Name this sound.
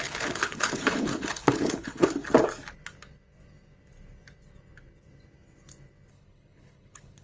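plastic bag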